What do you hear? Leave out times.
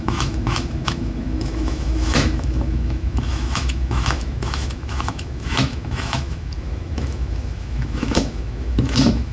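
Metal palette knife cutting and crushing pieces of frozen acrylic paint on a hard surface.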